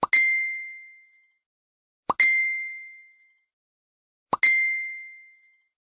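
A phone notification tone sounding three times, about two seconds apart: each a short pop followed by a high, ringing ding that fades away over about a second.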